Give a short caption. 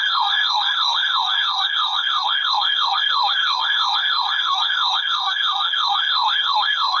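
RadioShack NOAA weather radio receiving an emergency alert through heavy static.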